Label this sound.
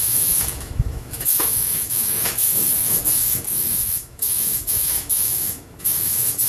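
spray gun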